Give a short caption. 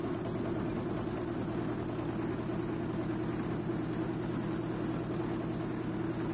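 Tractor engine running at a steady speed while driving, a constant drone that neither revs up nor slows.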